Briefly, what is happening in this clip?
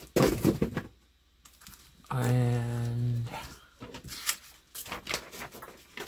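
Plastic-bagged comic books being fanned and handled on a wooden table: crinkling of the bags.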